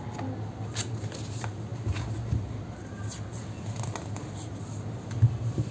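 Tarot deck being shuffled by hand: a faint papery shuffle with a few short, sharp clicks of cards here and there.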